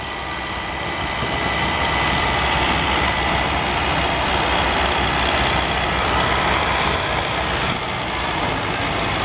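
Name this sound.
tractor engine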